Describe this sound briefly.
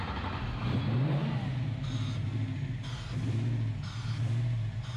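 A car engine running and being revved up and down while it is tuned.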